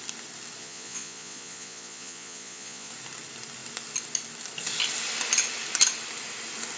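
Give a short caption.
Ground beef with onion and green pepper sizzling in a frying pan, a steady hiss with small crackles.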